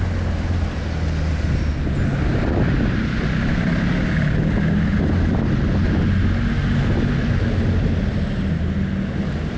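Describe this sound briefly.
Wind buffeting a bicycle-mounted action camera's microphone over the rumble of a bicycle ridden along a street.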